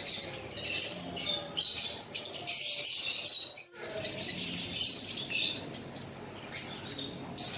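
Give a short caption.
A flock of caged lovebirds, masked-lovebird colour mutations, chattering with constant high chirps.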